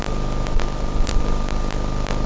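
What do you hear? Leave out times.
Blank videotape playing back: irregular crackles and clicks over a faint steady hum and a thin steady tone.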